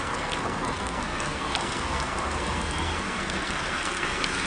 Wojska Polskiego / Mickiewicza - Storm is over, water lasts.
Worm, sunny day. Short, strong storm. House on the corner. Downpour residue dripping from the roof into the gutters.
Zoom h4n fighting his next battle with moisture.